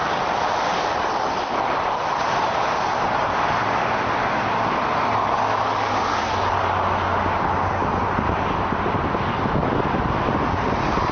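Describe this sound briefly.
Steady traffic noise from cars driving over the suspension bridge deck in the lanes beside the walkway, mostly tyre noise with passing vehicles swelling and fading.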